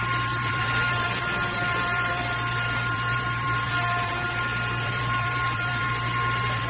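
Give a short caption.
Stainless-steel mill grinder running steadily: an even, loud hum with a steady high whine over it.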